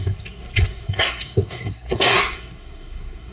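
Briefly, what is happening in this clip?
Irregular sharp clicks and taps of small hand tools and phone parts being handled during a smartphone teardown, over a steady low hum.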